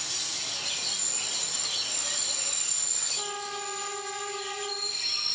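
Narrow-gauge St. Kitts Scenic Railway train running along the track, with steady running noise and a thin high wheel squeal. About three seconds in, the train's horn sounds once for nearly two seconds.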